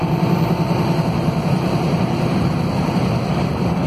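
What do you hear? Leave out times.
Scania DC09 five-cylinder diesel engine of a Scania K280UB city bus, heard from inside the passenger cabin while the bus drives along. It holds a steady low hum, with higher drivetrain tones rising and falling as the bus speeds up and slows.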